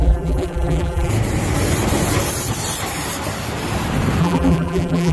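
DR class 52.80 steam locomotive 52 8060-7 passing close by: a steady rumble of its wheels and running gear under a loud hiss of steam, the hiss strongest about halfway through.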